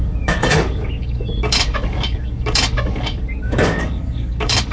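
Small plastic and metal toy machine parts being handled and set down: a series of short clicks and knocks, about one a second, over a low steady hum.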